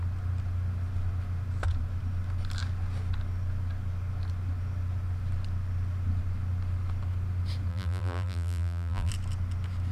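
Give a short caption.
A steady low hum, with scattered small clicks and knocks from compact cameras being handled: their tilting rear screens are flipped open and shut and the lens is turned.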